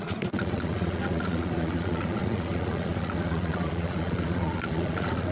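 Steady low mechanical hum, starting about half a second in, with a few light clicks of metal parts being handled.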